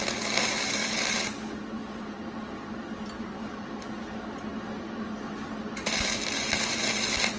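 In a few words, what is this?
welding arc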